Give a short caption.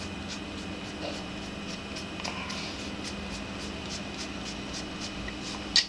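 Fingers rubbing and patting makeup onto the face: faint light scratches and taps over a steady low room hum.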